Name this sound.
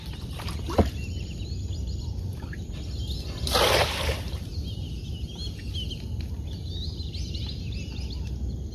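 cast net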